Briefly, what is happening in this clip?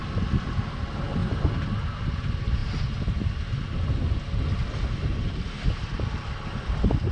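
Glass-bottom boat's engine running steadily under a low rumble of wind buffeting the microphone, with irregular gusts.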